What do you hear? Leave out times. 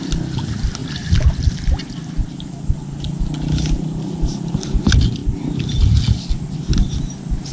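Spinning reel being cranked to retrieve a lure.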